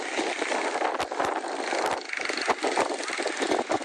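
Quarter midget race cars' small single-cylinder engines running on the track, a steady buzzing drone broken by frequent sharp crackles, with spectators talking over it.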